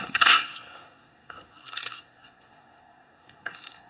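Small metal lock pins and the brass plug of a pin-in-pin cylinder clinking and rattling as the pins are pulled and tipped out onto a wooden pinning tray. A cluster of clicks at the start, another clatter about two seconds in, and a few light ticks near the end.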